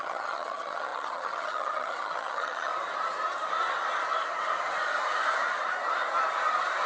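Steady din of many caged laying hens calling together, a dense continuous chatter that grows slightly louder near the end.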